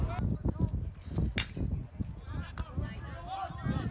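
Spectators' voices calling out over a steady low rumble of wind on the microphone, with one sharp crack about one and a half seconds in.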